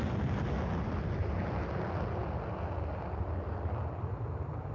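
Jet noise of a Boeing B-52 Stratofortress's eight jet engines flying past: a deep, steady rumble with a hiss that slowly fades as the bomber moves away.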